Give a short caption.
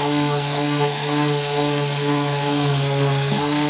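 Electric random orbital sander running steadily, its motor hum mixed with the rubbing of the sanding pad on the wooden top of a speaker enclosure.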